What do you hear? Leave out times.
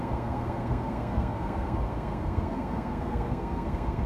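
Steady road and engine noise heard from inside a moving car's cabin at highway speed.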